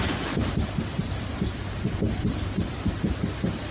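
Marker pen writing on a whiteboard: a quick, even run of faint short strokes and taps, about four or five a second, as block letters are drawn.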